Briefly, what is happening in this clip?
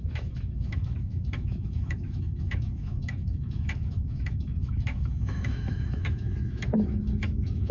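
Howard Miller Jenison pendulum wall clock's movement ticking steadily.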